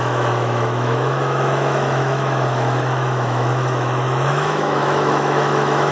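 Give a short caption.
Engine of an improvised open-framed truck running steadily as it crawls past at close range.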